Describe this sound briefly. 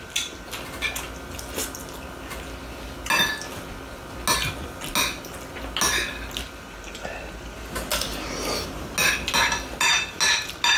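Metal fork and spoon clinking and scraping on ceramic plates while eating, in scattered taps.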